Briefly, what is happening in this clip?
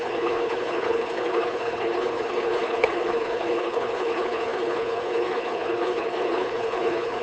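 Electric stand mixer running on low with its paddle attachment, creaming butter as sugar is gradually added.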